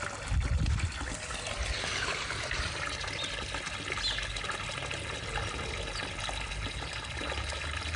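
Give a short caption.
Steady faint trickle of water in a garden pond.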